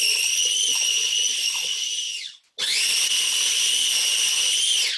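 Small electric blender's motor whining at high speed as it blends strawberries and coconut milk. It runs, spins down about halfway through, starts again a moment later and spins down once more near the end, the whine falling in pitch each time it stops.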